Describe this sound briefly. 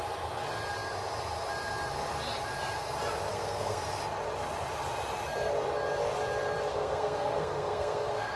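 Electric motors of a radio-controlled model excavator whining steadily as its arm digs.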